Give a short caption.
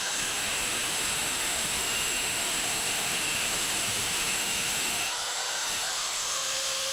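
Electric angle grinder with a cutting disc slicing through sheet metal from an old refrigerator body.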